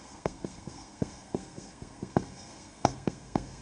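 Marker writing on a whiteboard: an irregular run of short ticks and strokes as a word is written out.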